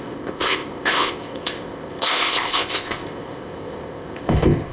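Off-camera handling noise: a few short scuffs and a longer rustle, then a dull thump near the end.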